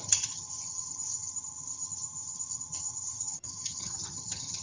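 Dosa frying on a hot tawa, a steady sizzling hiss, with a couple of sharp clicks, one just after the start and one a little past the middle.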